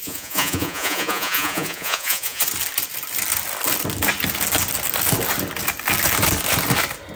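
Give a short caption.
Rustling and crinkling of evergreen greenery and Christmas decorations being handled, with many small clicks and crackles.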